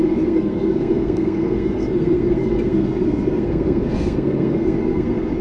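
Steady cabin drone and low rumble of a Boeing 737-800 taxiing, its CFM56-7B turbofan engines running at low taxi thrust, heard from inside the cabin over the wing.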